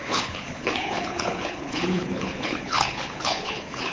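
Close-miked eating sounds: chewing and lip smacks as rice and chickpeas are eaten by hand, with sharp wet clicks scattered irregularly through.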